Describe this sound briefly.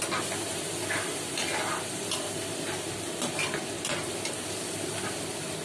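Sliced onions and spices sizzling in oil in a non-stick pan while a spatula stirs them. Several sharp scrapes and knocks of the spatula against the pan break the steady sizzle.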